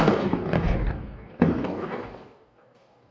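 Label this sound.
skateboard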